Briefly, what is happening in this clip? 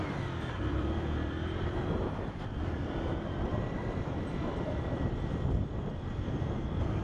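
Honda CG 125's single-cylinder four-stroke engine running under way, its revs rising and falling again and again as it accelerates and changes gear, over steady wind and road noise.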